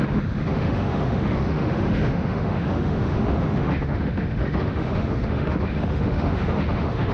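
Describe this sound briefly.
Wind rushing over the microphone on a moving motorcycle, over the running of motorcycle engines.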